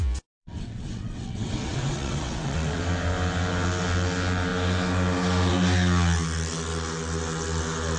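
Racing Yamaha Mio scooters' single-cylinder four-stroke engines at full throttle in a drag run. The engine note climbs steadily for several seconds, drops slightly as the bikes pass, then holds at high revs.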